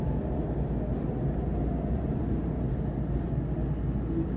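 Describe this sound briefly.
SEPTA Market-Frankford Line train heard from inside the car, its wheels and traction equipment giving a steady rumble as it slows into a station and comes to a stop.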